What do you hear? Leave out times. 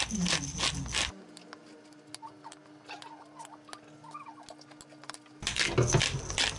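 A hand-twisted salt and pepper grinder grinding in quick, even clicks.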